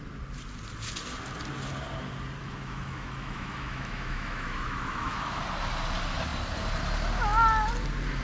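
Stray cat in a standoff giving one short, wavering yowl about three-quarters of the way in, over a steady low rumble.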